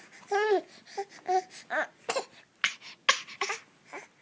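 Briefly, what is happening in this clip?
Young baby fussing.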